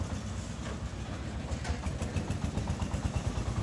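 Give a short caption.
Công nông farm truck's single-cylinder diesel engine chugging with a fast, even thump as the truck drives off.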